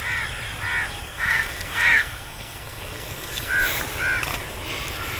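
A bird calling repeatedly outdoors: four short harsh calls about half a second apart, a pause, then two more.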